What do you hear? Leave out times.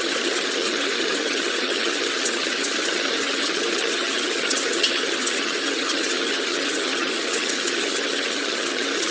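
Rain ambience track: a steady hiss of rainfall with scattered small drop ticks.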